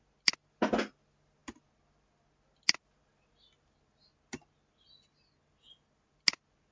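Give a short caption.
Computer keyboard keystrokes and mouse clicks.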